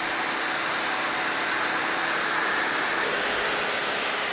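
Sun Joe SPX2003 electric pressure washer spraying, its water jet hissing steadily against vinyl siding with a faint steady hum underneath, as it blasts off mold and mildew.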